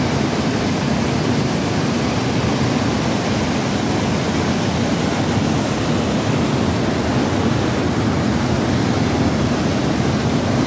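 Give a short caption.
Loud, steady rush of a fast mountain river's white-water rapids pouring around boulders.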